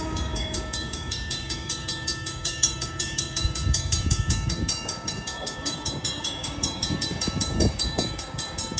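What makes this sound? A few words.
train horn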